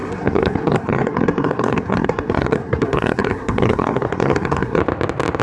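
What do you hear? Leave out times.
Aerial fireworks in a dense closing barrage.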